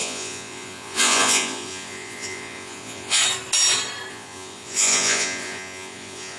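Stainless steel thali plate and bowls clinking against each other: four sharp metallic clinks with short ringing, one about a second in, two close together past the middle, and one about five seconds in.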